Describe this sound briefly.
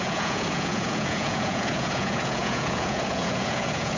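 Westland Sea King HAS.5 helicopter, its main and tail rotors and twin Rolls-Royce Gnome turboshaft engines loud and steady as it comes in low and settles into a hover.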